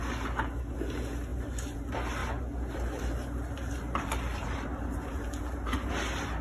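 Hands squeezing and crumbling powdered purple gym chalk in a basin: soft, irregular crunching and rustling that swells with each grab. A steady low hum runs underneath.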